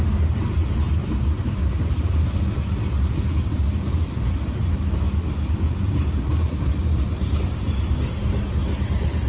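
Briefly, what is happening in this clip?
A freight train's cars rolling past, a steady low rumble of steel wheels on the rails as tank cars, covered hoppers and autoracks go by.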